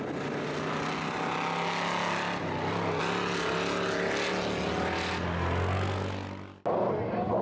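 Leyland truck engine running hard at a steady pitch, then cutting off abruptly with the edit near the end. Another engine, the Holden ute's, then comes in and starts revving up.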